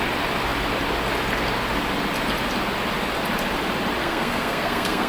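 A steady, even hiss of background noise with a few faint ticks. No distinct event stands out.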